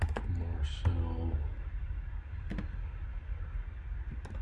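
Computer keyboard typing: irregular keystrokes as a short phrase is typed, in clusters near the start and the end, with a sparse gap in between.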